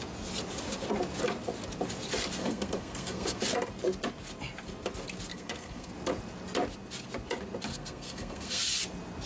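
Hard plastic engine-bay covers being pressed and snapped back into place: scattered clicks, knocks and rubbing of plastic on plastic, with a short rustling hiss near the end.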